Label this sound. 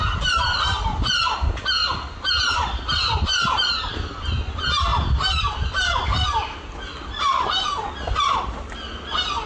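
bird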